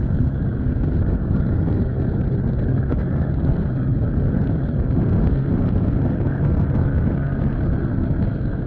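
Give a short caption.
Motorbike engine running steadily at cruising speed, with wind buffeting the microphone in a loud, steady rumble.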